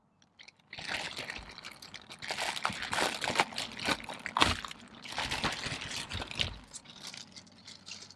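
Crinkling and rustling of handled packaging and bungee cords, with a scatter of small clicks, starting about half a second in and dying away near the end.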